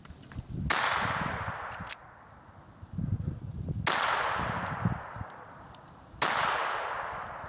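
Three single shots from a Jennings J-22 .22 LR semi-automatic pistol, a few seconds apart. Each is a sharp crack followed by a long echo that fades over a second or more.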